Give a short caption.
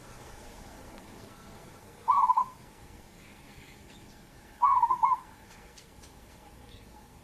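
Zebra dove (local Javanese perkutut) cooing.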